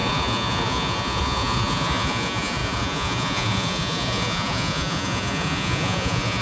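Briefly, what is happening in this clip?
Automatic microfiber towel sewing machine running, a steady mechanical hum as its motors and rollers feed the fabric strip through.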